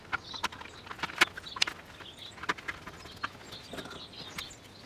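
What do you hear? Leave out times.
Scattered light clicks and taps of hard plastic helmet parts being handled and refitted to an Airoh GP550S motorcycle helmet with a screwdriver.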